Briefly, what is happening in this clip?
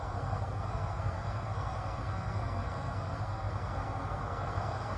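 Massey Ferguson Cerea 7278 combine harvester threshing winter barley: a steady drone of engine and threshing machinery, slowly growing fainter as it moves away.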